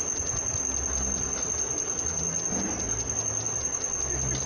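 A cricket trilling steadily at a high pitch, with a low hum underneath.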